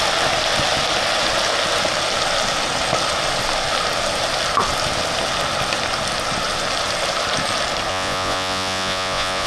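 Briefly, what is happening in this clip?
Food sizzling in hot oil in a pan while it is stirred.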